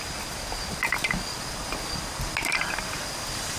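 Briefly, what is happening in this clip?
Hard snail shells clicking and knocking together as they are set down one by one among others on a stick grill. About eight sharp clicks come at irregular intervals. A faint steady high tone runs underneath.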